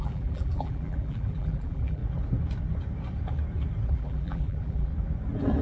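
A person chewing a bite of fried vegetable spring roll with her mouth closed: faint, scattered soft mouth clicks over a steady low hum.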